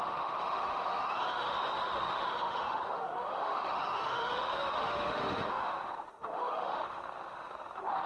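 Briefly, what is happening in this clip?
Electric motor and gearbox of a Feiyue FY03 Eagle-3 1/12 4WD RC truck whining as it drives, heard up close from a camera mounted on the truck. The whine rises in pitch again and again as the truck speeds up, over a steady rushing drivetrain and tyre noise, and briefly dips as the throttle is let off.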